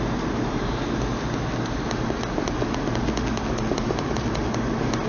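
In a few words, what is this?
phone button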